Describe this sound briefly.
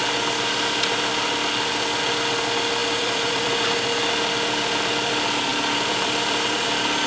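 Small wood lathe running at a steady speed with a steady hum, while a paper towel is pressed against the spinning wooden bottle stopper to friction-polish its oil, shellac and wax finish.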